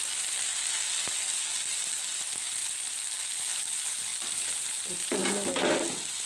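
Chopped chaya leaves sizzling steadily in hot coconut oil in a frying pan. Near the end a wooden spatula stirs them, a brief louder rustle and scrape.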